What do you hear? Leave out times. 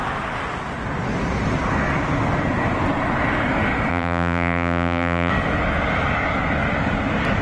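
Jet engines of a Boeing 737-800 passing low on final approach and landing.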